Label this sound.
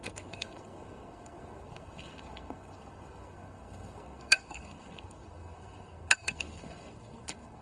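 spoon and bowl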